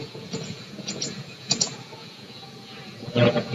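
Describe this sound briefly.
Sparse clicks from a computer keyboard and mouse, a few at a time.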